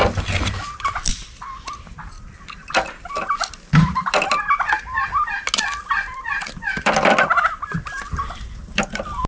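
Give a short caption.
Farmyard poultry calling in repeated rapid warbling runs, with several sharp knocks of firewood being dropped and split with a blade.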